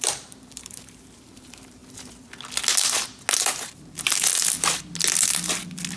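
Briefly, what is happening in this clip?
Clear slime with pom-poms being stretched, squeezed and pressed by hands: a string of irregular sticky pops and crackles, some coming in quick clusters.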